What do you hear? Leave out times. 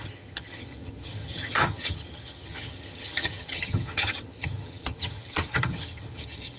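Scored cardstock being folded and creased by hand: scattered paper rustles and crackles.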